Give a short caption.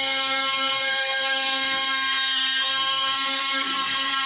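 DeWalt oscillating multi-tool running at a steady speed as its blade cuts through a strip of uPVC plastic trim.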